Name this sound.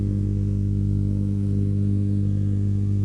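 electrical hum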